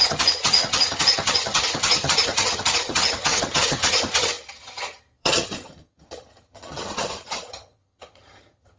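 Nerf Alpha Trooper pump-action foam dart blaster slam-fired rapidly, about five pump-and-shot strokes a second for nearly five seconds, many strokes carrying a high squeak from the epoxy on the plunger tube. After a short pause there is one sharp clack, then lighter plastic clicks of the blaster being handled.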